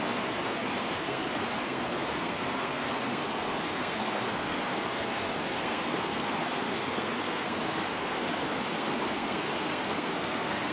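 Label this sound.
rapids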